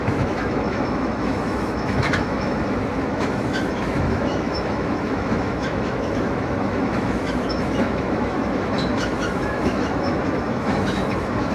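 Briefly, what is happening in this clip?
Steady mechanical rumble and rattle of a cement-bag loading conveyor running, with scattered clicks and knocks.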